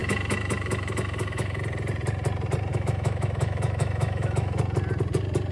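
1977 Yamaha IT250's two-stroke single-cylinder engine running steadily with a fast, even pulse. It has a freshly rebuilt top end, so it runs quiet with no piston slap.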